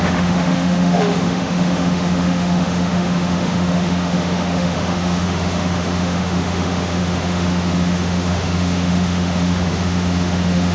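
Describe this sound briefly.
Window air conditioner running: a steady low mains hum.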